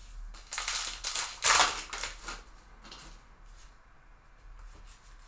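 Rustling rip of a baseball card pack's wrapper being torn open, loudest about one and a half seconds in, followed by fainter scrapes of cards sliding through the hands.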